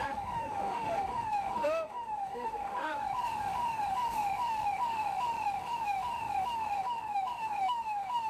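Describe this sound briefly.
Fire engine siren in a rapid yelp.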